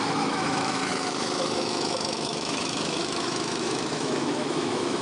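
Small engines of several go-karts running steadily as the karts drive around the track and pass close by.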